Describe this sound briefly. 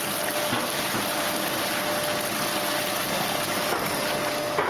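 Plaster panel making machinery running.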